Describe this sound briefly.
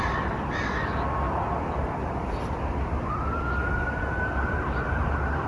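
Hampton Bay Carousel 2 ceiling fan running with a steady low hum.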